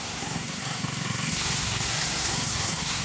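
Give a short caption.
A small tractor's engine running steadily, with the hiss of paddy seed pouring from a sack into a plastic basin over it.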